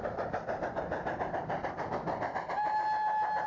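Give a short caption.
Southern Railway U class 2-6-0 steam locomotive 31806 working uphill with a train: a fast, steady, continuous beat of exhaust mixed with the run of the coaches.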